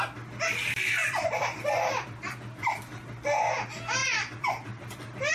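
A baby laughing and squealing in a string of short, high-pitched bursts, over a steady low hum.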